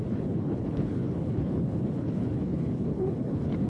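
Wind buffeting an outdoor camcorder microphone: a steady, dense low rumble.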